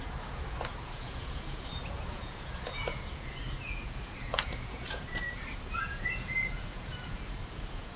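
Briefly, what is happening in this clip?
Garden ambience: a steady high-pitched buzz like an insect trill runs throughout, with faint scattered songbird chirps in the background and a few soft clicks.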